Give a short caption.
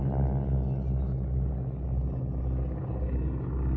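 Engines of aerobatic airplanes droning steadily, a low continuous hum.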